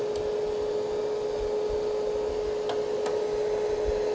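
Dynarock Party Scan DMX scanner light switched on and running, giving a steady hum with a few faint ticks.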